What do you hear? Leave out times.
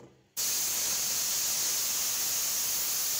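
Wet ground onion, tomato and ginger-garlic paste mixed with spices hitting hot oil in a steel pot.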